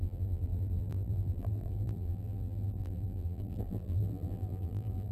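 Low, steady rumble of a 2009 Mustang GT's 4.6-litre V8 heard from inside the cabin as the car rolls slowly, with a few faint clicks over it and a brief louder swell about three and a half seconds in.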